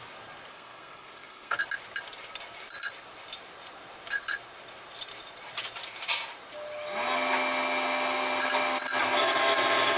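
Plastic parts of a dual-flush toilet valve clicking and knocking as they are handled and fitted together: scattered sharp clicks, the loudest near the end. About six and a half seconds in, a steady hum starts and keeps going.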